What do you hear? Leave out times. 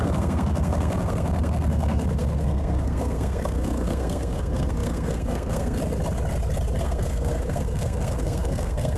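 Douglas A-1 Skyraider's Wright R-3350 18-cylinder radial engine running loud and steady at low power on the ground, turning its four-blade propeller.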